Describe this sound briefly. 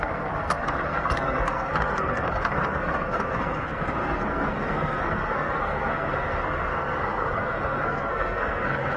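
O-scale model train rolling along the track, heard aboard a gondola car.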